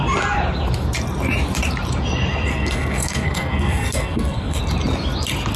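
Close-up eating sounds: a run of short, sharp mouth clicks and smacks with small clicks from stripping leafy greens and picking up rice by hand. The sharpest click comes near the end.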